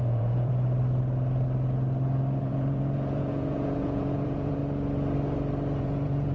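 Cessna 182's 300 hp fuel-injected IO-550 engine and propeller at takeoff power during the takeoff roll, a loud steady drone whose pitch rises gently as the plane gathers speed.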